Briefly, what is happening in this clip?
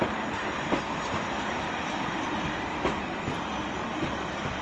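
A diesel-hauled narrow-gauge children's railway train approaches and passes close by, growing louder.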